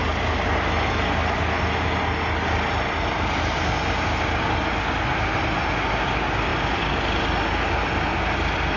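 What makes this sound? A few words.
diesel locomotive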